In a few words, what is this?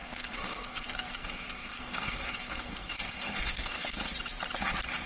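camera rattle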